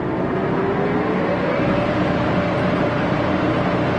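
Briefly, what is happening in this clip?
Axelson 14 x 30 heavy geared-head lathe running, its headstock gears giving a steady whine over the machine noise.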